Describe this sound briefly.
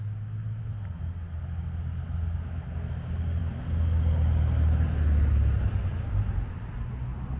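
Road traffic.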